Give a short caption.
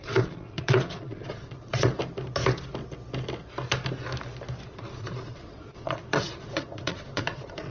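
Chef's knife chopping potatoes and carrots on a plastic cutting board: sharp taps of the blade striking the board at an uneven pace.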